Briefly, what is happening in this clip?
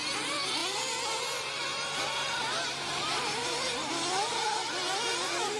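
Several 1/8-scale nitro RC truggies racing, their small two-stroke glow engines overlapping in a high-pitched whine whose pitch keeps rising and falling as they rev up and back off through the corners.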